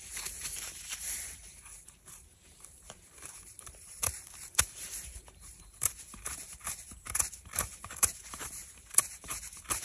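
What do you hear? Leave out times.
A knife trimming freshly picked bolete mushrooms.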